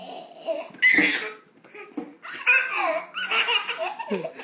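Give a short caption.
A baby laughing hard in a string of bursts of giggles and belly laughs, with short breaths between them.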